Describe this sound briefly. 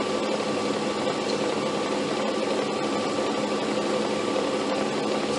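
Metal lathe running and cutting a small piston blank with an insert tool: a steady machine whir with a constant hum.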